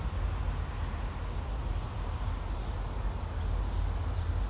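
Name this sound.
wind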